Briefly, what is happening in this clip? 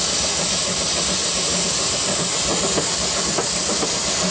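Steady loud hiss of steam and running noise from the 1865 Neilson-built A10 steam locomotive, heard close up from its coal tender.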